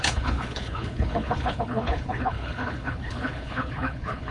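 Several chickens clucking quietly in short, scattered calls.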